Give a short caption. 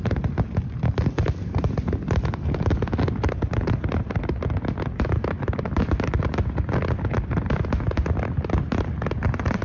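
Aerial fireworks display bursting without a break.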